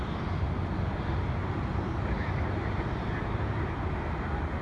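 Distant airport noise: a steady, low rumble of aircraft and vehicle engines, with no distinct events.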